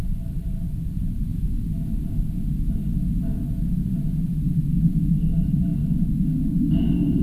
Gaižiūnai, Lithuania, fence
metallic fence between Vyzuonos botanical reserve and crossings. geophone recording, low frequencies. listening it with headphones on-the-site and seeing all crossings it reminds me some kind of deserted taiga...